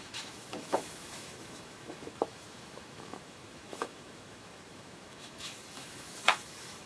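Paper pages of a large softcover colouring book being turned and smoothed flat by hand: soft rustling with scattered light crinkles and clicks, the sharpest about six and a half seconds in.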